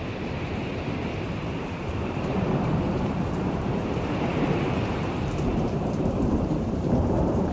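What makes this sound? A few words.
thunderstorm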